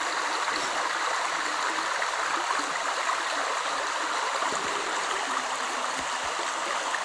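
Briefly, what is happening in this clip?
A trout river flowing: a steady, even rush of running water.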